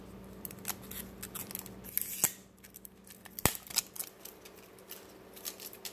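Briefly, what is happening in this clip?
Fingernails picking and peeling plastic shrink wrap off the cap of a plastic paint squeeze bottle: faint, scattered crinkles and clicks.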